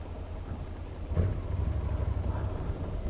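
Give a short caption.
Honda NC 750X motorcycle's parallel-twin engine running at low speed, with tyre rumble over cobblestones.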